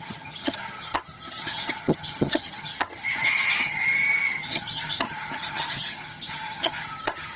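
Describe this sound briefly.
Heavy cleaver chopping an eel into pieces on a wooden cutting board: irregular sharp knocks, the loudest sounds here.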